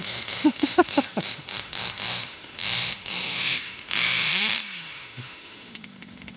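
Two-stroke petrol engine of a King Motor Baja 1/5-scale RC buggy revving in repeated bursts as it drives, its pitch rising and falling. About four and a half seconds in it winds down to a fainter steady idle, and the sound cuts off suddenly near the end.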